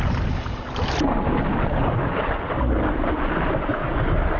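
Striped bass thrashing and splashing in shallow water at the end of the line as it is landed, with wind rumbling on the microphone.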